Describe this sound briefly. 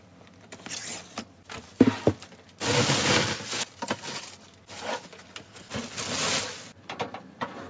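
Close-up handling and packing sounds: sharp clicks and clinks of a clear spoon and a clear plastic container being picked up and set down, mixed with short bursts of rustling and scraping.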